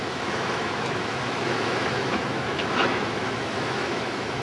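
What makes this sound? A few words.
wind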